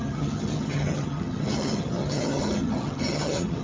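A person slurping ramen noodles with chopsticks: a run of about four noisy sucking pulls in the second half.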